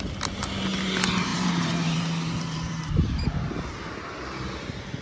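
A drink vending machine's banknote acceptor runs its motor with a steady hum as it draws in a 1000-yen note. It stops with a thud about two and a half seconds in.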